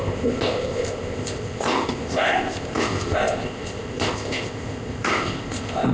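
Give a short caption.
Badminton rackets hitting a shuttlecock in a doubles rally.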